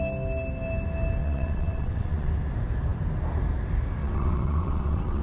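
The last notes of an onboard announcement chime ringing out over about the first two seconds, over the steady low rumble of a 700 series Shinkansen running at speed, heard from inside the train.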